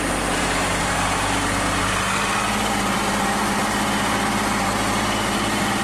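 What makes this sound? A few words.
tractor engine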